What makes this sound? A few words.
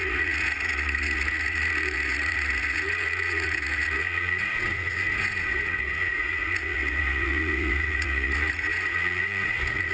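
snowmobile engine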